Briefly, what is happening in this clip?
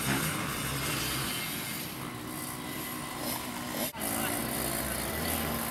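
Small children's minicross dirt bike engines running and revving.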